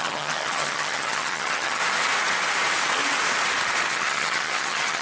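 Live audience applauding steadily, easing off a little near the end.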